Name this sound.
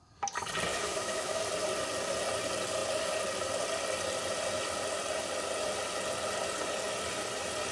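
water tap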